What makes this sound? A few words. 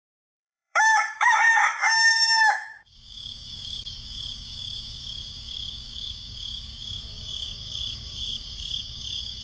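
rooster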